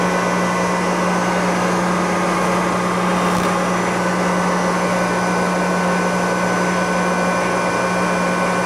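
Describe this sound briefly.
Supermax YCM-40 CNC knee mill running a cut: the spindle turns steadily while an end mill machines an aluminium part. The result is a constant hum with several high steady tones and no breaks.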